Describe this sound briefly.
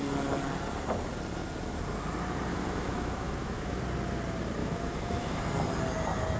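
Blade 130 X electric micro RC helicopter in flight, its motor and rotor whine wavering in pitch as it manoeuvres, over a loud rumbling noise.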